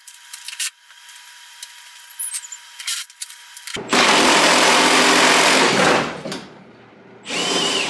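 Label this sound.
power tool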